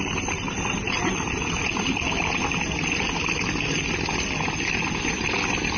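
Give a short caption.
Small motorboat's outboard engine running steadily at idle.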